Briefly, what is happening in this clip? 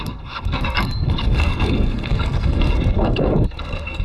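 Wind rumbling on the microphone while a spinning reel is wound in on a hooked rainbow trout.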